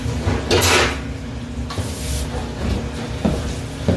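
A short scraping knock about a second in, then fainter handling noises: something being moved or gathered up out of sight.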